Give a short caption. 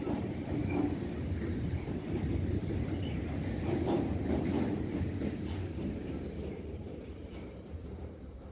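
A freight train of tank wagons hauled by an electric locomotive rolling past, its wheels running loud and steady on the rails with short high squeals here and there.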